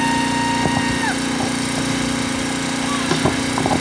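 A steady low hum like a small motor running, with a held pitched tone at the start that lasts just over a second and drops in pitch as it ends. A few faint clicks come near the end.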